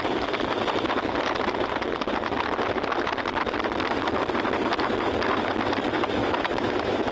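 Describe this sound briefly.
Steady riding noise of a motorcycle under way: wind rushing over the microphone, mixed with the engine and road noise.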